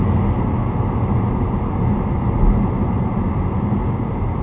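Steady low rumble of a car driving at about 70–85 km/h: tyre and engine noise heard from inside the cabin.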